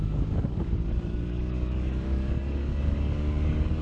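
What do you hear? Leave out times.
Touring motorcycle engine accelerating.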